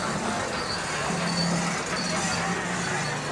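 Roller coaster train running along its track, a steady rumble and hiss with a low hum through the middle.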